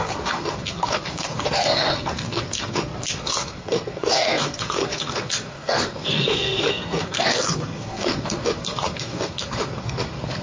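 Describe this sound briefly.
Close-miked crunchy biting and wet chewing of raw cucumber, a steady run of irregular crisp crackles.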